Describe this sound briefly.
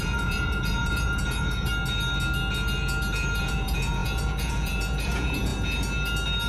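Two EMD GP15-1 diesel locomotives passing slowly over a grade crossing, their 12-cylinder engines giving a steady low rumble.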